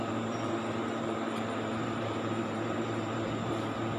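INVT HT33120 three-phase UPS running: a steady rush of cooling fans with a constant electrical hum underneath, unchanging throughout.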